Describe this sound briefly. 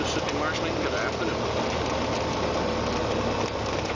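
Cessna 172XP Hawk XP's six-cylinder Continental engine and propeller running at low power while the plane taxis after landing, heard as a steady loud drone inside the cockpit.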